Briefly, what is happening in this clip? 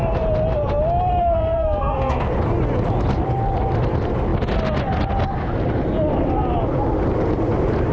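Roller coaster train running at speed, heard from a rider's seat: wind buffeting the microphone over the train's rumble on the track, with riders screaming and shouting throughout.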